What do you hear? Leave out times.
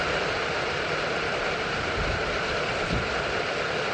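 Steady hiss of rain, with a few dull thumps.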